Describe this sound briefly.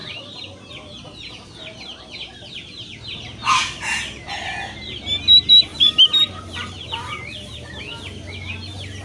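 Javan grey-throated white-eye (opior Jawa) singing.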